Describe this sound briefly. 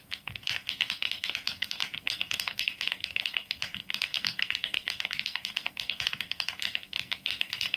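Continuous typing on a Zoom75 mechanical keyboard with stock factory-lubed HMX Swift linear switches, a polycarbonate plate, case foam only, lubed stabilisers and MW Calico keycaps. It makes a dense, rapid run of keystrokes with the signature HMX clackiness and somewhat deeper thocks than usual.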